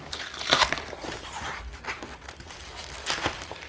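Cardboard box being opened by hand: its flaps rustling and scraping in irregular bursts, loudest just under a second in and again near the end.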